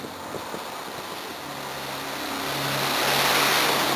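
A vehicle drives past close by, its engine hum and road noise swelling to a peak about three and a half seconds in, then fading.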